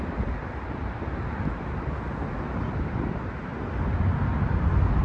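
Wind buffeting the microphone over a steady hiss of outdoor noise, the low rumble growing stronger about three and a half seconds in.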